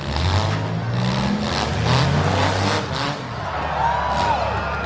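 Six-cylinder demolition derby car engines running and revving unevenly, the pitch rising and falling several times. A brief higher tone rises and falls about four seconds in.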